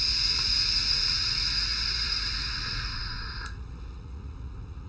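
A long draw on an EHPro Bachelor X single-coil rebuildable tank atomiser fired at 55 watts: a steady hiss of air and vapour through the tank for about three and a half seconds, cutting off sharply.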